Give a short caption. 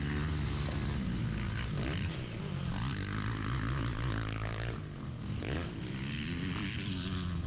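Dirt bike engine heard from the rider's helmet as the bike rides off, revving up and falling back again and again as it speeds up and shifts gears.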